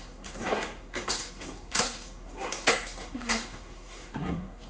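Footsteps in clogging shoes, their metal taps clicking irregularly on a wooden floor as the dancer walks, with a light knock near the end as a water bottle is set down on a wooden dresser.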